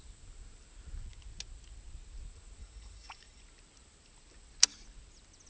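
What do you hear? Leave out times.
Fishing rod and tackle handled in a kayak.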